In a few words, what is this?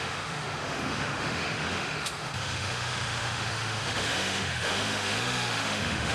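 scooter engine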